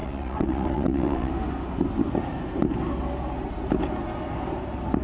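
Steady low rumble of a running vehicle engine, with a handful of light sharp clicks scattered through it.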